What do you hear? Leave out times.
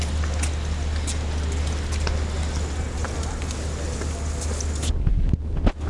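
Wind and handling noise on a body-worn camera microphone while walking: a steady low rumble with hiss.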